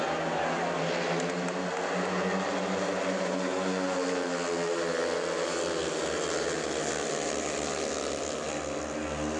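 Four speedway bikes' 500 cc single-cylinder methanol engines racing together at full throttle. Their pitch rises and falls as the riders slide through the bend and accelerate down the straight.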